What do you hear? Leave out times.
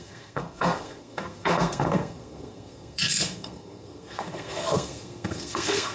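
Metal gas-hob grates clattering and clanking against the stovetop and a plastic bowl as they are washed by hand and set back in place: about a dozen separate knocks.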